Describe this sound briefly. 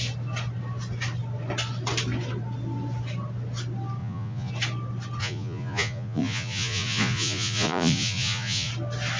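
Kitchen scouring sponge scrubbing the flat surfaces of a white shelf unit in repeated back-and-forth strokes: a faint, steady rubbing hiss that comes and goes with each stroke.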